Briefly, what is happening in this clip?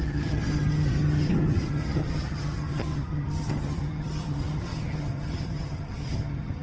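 Spindle of a CNC wood router winding down.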